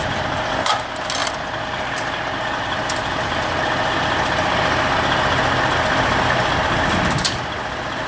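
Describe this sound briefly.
Semi truck's diesel engine idling steadily.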